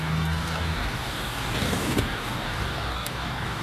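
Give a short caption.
Steady rushing of a forest creek.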